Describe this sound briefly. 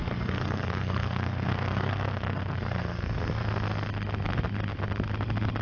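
Motorcycle engine running while riding, its note rising and falling with the throttle.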